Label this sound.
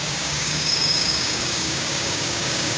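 hum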